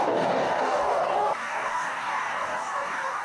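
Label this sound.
ambience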